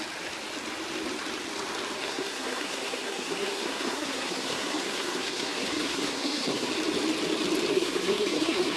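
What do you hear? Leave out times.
H0-scale model train running on layout track.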